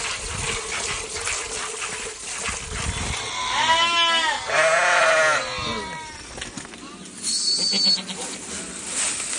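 A flock of sheep and goats bleating in a pen, with several calls overlapping about three and a half to five and a half seconds in and fainter calls before and after.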